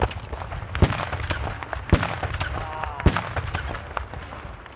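Black-powder salute guns (Böller) firing a ragged volley: a fast, irregular run of sharp bangs, some overlapping, with a low rumble of echo between them and the loudest bangs near the start and about a second and three seconds in.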